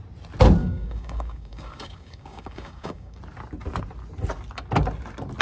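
Two solid thunks from a motorhome's exterior storage-bay doors, about five seconds apart; the first, about half a second in, is a bay door being pushed shut. Faint small knocks and handling sounds fall between them.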